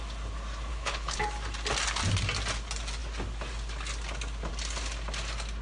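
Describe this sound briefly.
Ground beef sizzling as it browns in a frying pan on the stove.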